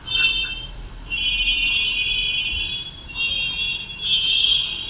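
A shrill, high-pitched alarm-like tone, first in short bursts and then held for several seconds with brief dips.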